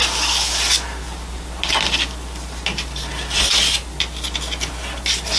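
A charcoal stick scratching and rubbing on gesso-textured drawing paper, a longer rub at first, then short, uneven strokes with a few sharper ticks.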